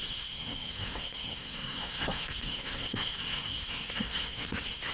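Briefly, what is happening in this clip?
Night insects calling.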